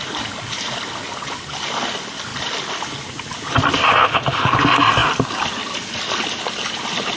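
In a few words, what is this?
water splashing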